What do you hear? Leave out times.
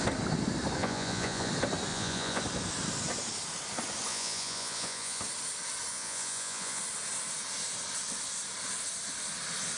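Short goods train rolling slowly behind a steam tank locomotive: a low rumble with many irregular clanks and knocks from the wagons.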